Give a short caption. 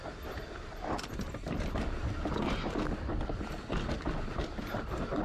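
Mountain bike descending a rough dirt forest trail.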